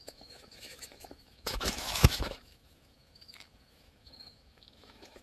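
Handling noise from gloved hands working a metal plate onto a steering-wheel airbag module: a few light clicks, then a brief scraping rustle with a sharp knock about one and a half seconds in.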